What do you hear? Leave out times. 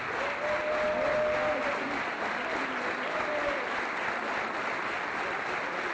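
Theatre audience applauding steadily, with a few voices among the clapping.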